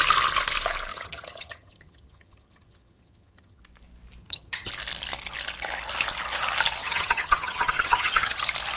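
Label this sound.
running water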